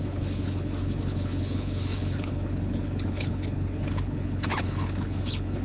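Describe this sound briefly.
Steady low hum of a van idling, heard inside the cabin, with a few short faint squeaks and crinkles from clear plastic food-handling gloves as he eats.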